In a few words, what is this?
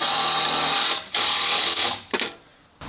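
ratchet wrench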